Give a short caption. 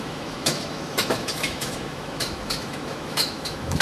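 Irregular clatter, clinks and knocks of camping gear and dishes being handled and packed up.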